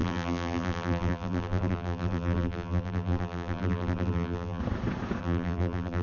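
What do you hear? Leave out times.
Car driving along at speed, with a steady low rumble of road and engine noise and wind buffeting the microphone at the side window.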